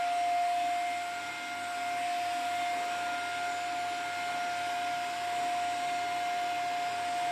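Vacuum cleaner running steadily: a constant motor whine over a rush of air.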